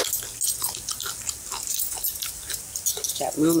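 A person chewing a mouthful of papaya salad close to the microphone: faint, scattered small wet clicks and crunches. Speech begins near the end.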